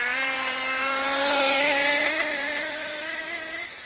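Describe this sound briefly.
Small nitro engine of an HPI MT2 radio-controlled stadium truck running and revving as it drives over rough ground. Its pitch rises and falls with the throttle, and it grows louder and fades again several times.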